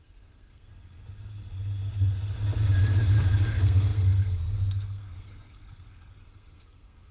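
Diesel locomotive passing close by at speed: its engine drone and rolling noise swell to a peak about two and a half to three and a half seconds in, then fade as it moves away, with a couple of sharp clicks as it goes.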